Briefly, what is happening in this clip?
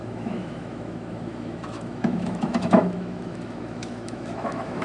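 Cast-iron grill grates clanking and scraping against a steel barrel charcoal grill as they are moved with tongs.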